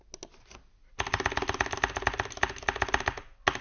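Typing on a computer keyboard. A few single keystrokes come first, then a fast run of keystrokes from about a second in, with a short pause near the end before the typing resumes.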